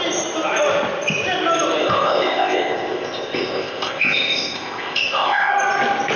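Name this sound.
futsal game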